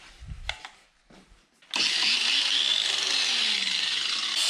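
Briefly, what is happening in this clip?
Handling knocks and clicks.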